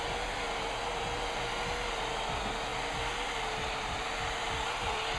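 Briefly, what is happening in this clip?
Electric drill spinning a 3000-grit sanding disc against a plastic headlight lens.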